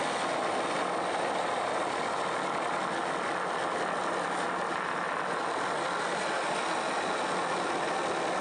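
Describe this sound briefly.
Cordless reciprocating saw running at a steady speed as its blade cuts across a wooden beam, the motor and the blade's sawing through the wood keeping one unbroken level.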